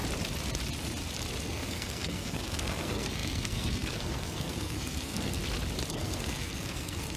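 A steady rushing roar of fire.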